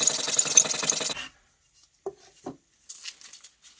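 Steel hand file rasping in fast strokes across the head of a galvanized carriage bolt held in a bench vise, filing the domed top flat. The filing stops about one and a half seconds in. Two light metallic clinks follow, then faint handling noise.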